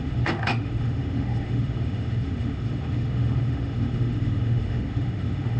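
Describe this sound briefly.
A few sharp clinks of tableware over a steady low hum, as a small ceramic plate and a silicone mould are handled on a steel counter beside a steel bowl.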